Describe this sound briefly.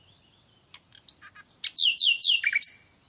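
A small bird chirping.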